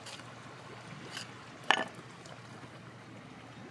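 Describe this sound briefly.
A thin metal pick tapping and scraping against rock and gritty soil while digging out a stone.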